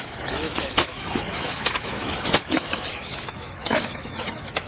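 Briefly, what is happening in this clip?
Kick scooter wheels rolling on concrete, with several sharp clacks as the deck and wheels strike and land on the ground.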